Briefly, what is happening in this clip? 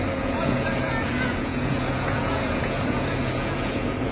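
An engine running steadily with a low, even hum, with voices faint in the background.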